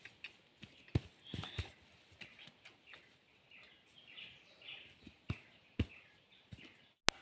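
Scattered short knocks and scuffs as a bound pig is grabbed and handled on the forest floor, with birds chirping and a sharp click near the end.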